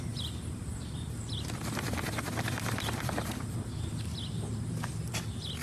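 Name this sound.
horse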